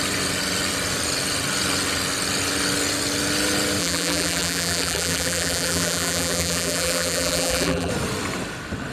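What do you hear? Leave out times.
Engine of a four-wheel-drive jeep climbing a steep, rough hill track, heard from the open back.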